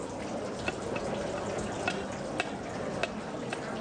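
Knife and fork cutting a pork steak on a plate, with scattered light clicks of metal on the plate, over a steady rushing background noise.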